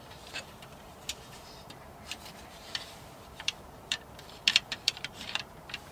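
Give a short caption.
Folding mini shelf with a stainless steel scissor frame and wooden slats being handled.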